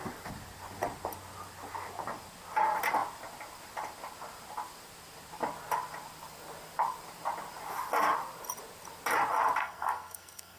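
A small crescent wrench clicking and tapping on the nuts and bolts of a patio heater's sheet-metal reflector as they are tightened. Scattered light clicks, with louder metal knocks about three seconds in, at eight seconds, and a cluster near the end.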